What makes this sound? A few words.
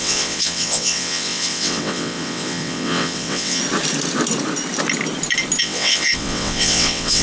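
climbing gear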